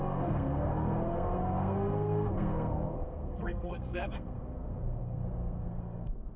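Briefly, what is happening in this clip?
2016 Corvette Z06's supercharged 6.2-litre LT4 V8, heard from inside the cabin during a full-throttle 0-60 run.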